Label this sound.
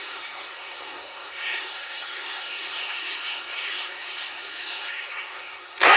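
heat gun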